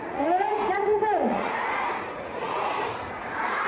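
A large crowd of children shouting and cheering, swelling and falling back in waves. A single drawn-out shout rises, holds and drops away over the first second and a half, on top of the crowd.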